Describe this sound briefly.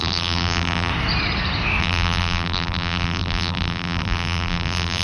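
Small birds chirping and calling on and off, over a steady low rumble.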